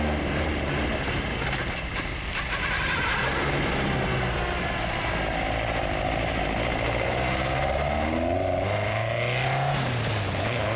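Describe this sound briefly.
BAC Mono's four-cylinder engine driving off at low speed, its revs rising and falling several times as the car pulls away and moves across the tarmac.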